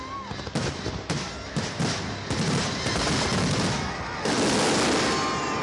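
Fireworks show: a run of sharp bangs starting about half a second in, thickening into a dense barrage and then a loud, continuous blast of noise from about four seconds in.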